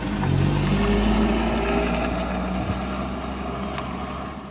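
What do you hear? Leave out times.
Cars driving past on the road, engine and tyre noise swelling and fading as each goes by.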